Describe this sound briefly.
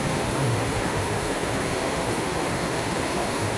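Night forest ambience: a steady hiss.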